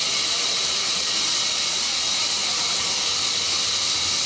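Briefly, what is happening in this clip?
Vertical band saw running and cutting through a mango wood log: a steady hiss with a constant high whine.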